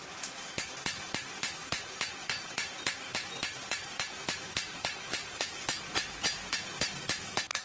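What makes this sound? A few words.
hammer on anvil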